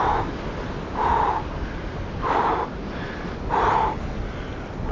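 A bird calling five times at an even pace, a short call about every second and a quarter, over wind buffeting the microphone.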